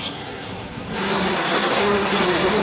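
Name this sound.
honey bees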